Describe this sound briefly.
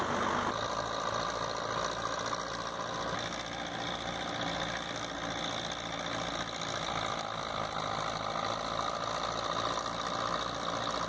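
Belarus 510 tractor's diesel engine running steadily under load while driving a wheat thresher.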